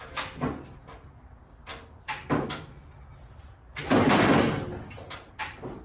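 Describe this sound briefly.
Big Joe electric lift being moved on the driveway: a run of clicks and clunks.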